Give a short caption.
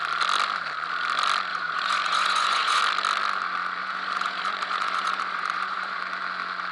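Quad bike (ATV) engine idling.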